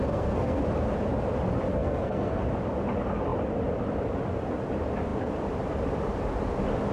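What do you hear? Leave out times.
Steady rush of wind on the microphone and water noise aboard a moving boat, with passengers' voices heard faintly in the background.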